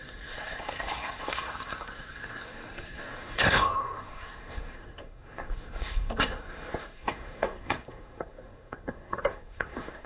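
Water poured from a kettle into a jug, its pitch rising as the jug fills. The kettle is set down with one sharp clunk about three and a half seconds in. Then a utensil clinks quickly and unevenly against the jug as a stock cube is stirred in.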